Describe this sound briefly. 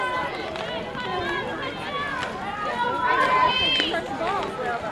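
High-pitched girls' voices shouting and cheering across a softball field, several overlapping calls, some long and drawn out, with no clear words.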